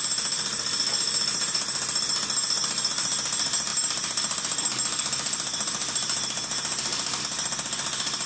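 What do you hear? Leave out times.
Hydraulic breaker hammer on a John Deere compact excavator pounding on concrete, breaking it up. The hammering is fast and steady, with a high ringing edge.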